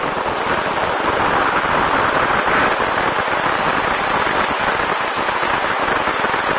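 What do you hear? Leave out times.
Airflow rushing over the onboard camera microphone of a Multiplex Heron sailplane in flight, with crackling buffeting that comes and goes. Under it runs a faint steady hum from the electric motor and folding propeller running at part throttle.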